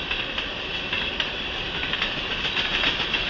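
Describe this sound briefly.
Freight train of empty covered grain hopper cars rolling past, with a steady clatter of wheels over the rails.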